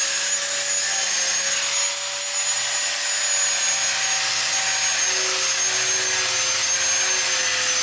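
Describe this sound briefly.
Electric angle grinder running continuously with a steady high whine, grinding rusty steel; the whine's pitch wavers and dips slightly as the disc is pressed into the metal.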